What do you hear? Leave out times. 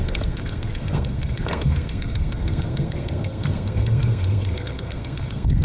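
Johnson Century spincast reel being cranked on retrieves, its gears giving long runs of fine, rapid clicks.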